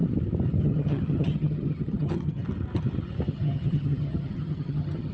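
BMX bike rolling fast over a concrete street: a steady rumble of tyres and wind buffeting the microphone, with a few sharp clicks between about one and two and a half seconds in.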